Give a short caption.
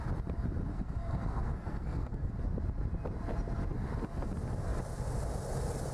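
Union Pacific diesel freight trains passing: locomotives and a long double-stack container train rumbling by.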